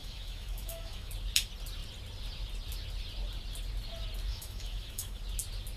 Morning, it snowed and the wolves are hauling.